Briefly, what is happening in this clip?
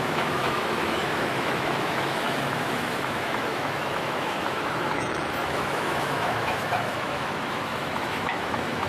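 A knife knocking and chopping on a thick wooden chopping board as meat is cut, irregular sharp knocks, over a steady hiss of street traffic.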